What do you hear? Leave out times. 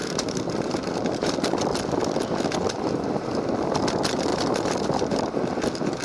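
Electric micro scooter being ridden over pavement: a steady rumble from its small wheels on the rough surface, with a constant fine rattle from the scooter.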